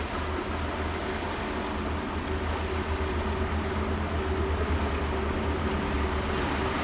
長潭里, Keelung City, Taiwan - the waves
Sound of the waves, On the coast
Zoom H2n MS+XY +Sptial Audio